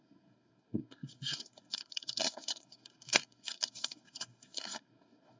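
Foil wrapper of a 2017 Panini Unparalleled football card pack being torn open and crumpled by hand: a quick run of sharp crackling rips that starts about half a second in and stops about four and a half seconds in.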